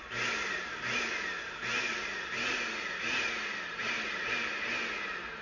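Hamilton Beach blender motor running with no jar or load, worked with the pulse button: its whine rises as the button is pressed and sags as it is let go, about every three quarters of a second.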